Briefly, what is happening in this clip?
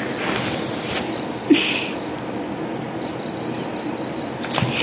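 A kitten playing on carpet and a fabric mat: its paws scuffle and scrape.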